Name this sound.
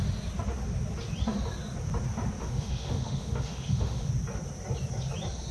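bird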